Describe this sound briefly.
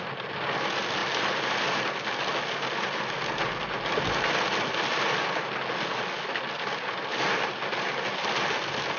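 Heavy rain drumming steadily on a car's roof and windscreen, heard from inside the car during a thunderstorm.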